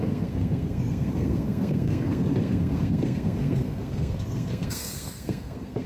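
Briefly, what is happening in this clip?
A diesel-hauled passenger train passing close alongside on the next track, heard from the open window of another moving train.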